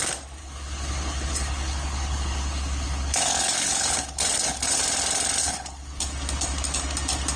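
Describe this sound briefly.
Powered percussive tool hammering rapidly and steadily on a water-line dig.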